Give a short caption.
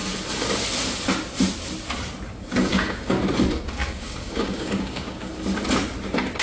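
Groceries being put away in a refrigerator: scattered light knocks and clicks of containers set on the shelves and door bins, with plastic packaging rustling.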